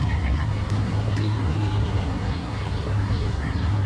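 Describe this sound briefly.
Wind rumbling on the microphone, with faint bird calls coming through now and then as short quick runs of chirps.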